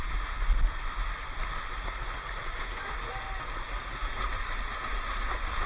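Waterfall pouring and splashing right beside the microphone: a loud, steady rush of falling water with a deep rumble underneath.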